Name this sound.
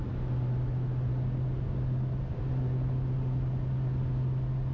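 outboard motor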